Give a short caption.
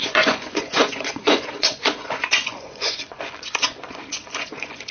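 Crispy deep-fried chicken being bitten and chewed: a dense, continuous crackle of breaking batter, with chewing between the bites.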